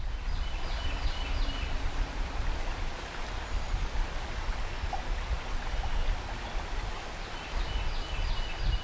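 Steady rush of flowing river water, with two brief clusters of faint high chirps, one near the start and one near the end.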